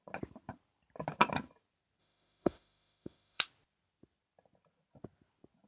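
Folding pocket knives being handled, opened and set down on a wooden cutting board: scattered clicks and light knocks of blades and handles. The sharpest click comes just under three and a half seconds in.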